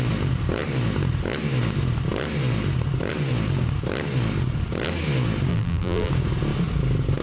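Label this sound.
motorcycle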